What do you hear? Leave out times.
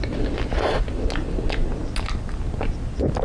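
Close-up mouth sounds of eating cream cake: chewing and lip smacks as a dense run of short, wet clicks, louder in clusters.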